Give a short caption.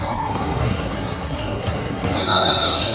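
Basketball game sounds in a large gym: the ball bouncing on the hardwood court, with short high sneaker squeaks a few times and players' voices calling out, all echoing in the hall.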